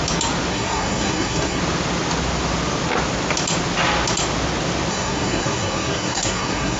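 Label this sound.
computer mouse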